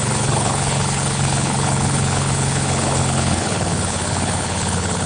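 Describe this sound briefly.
A few short hissing bursts of aerosol starting fluid.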